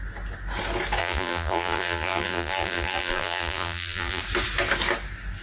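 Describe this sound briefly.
Scissors cutting a sheet of printer paper, with short snips and the rustle of the paper being handled and turned.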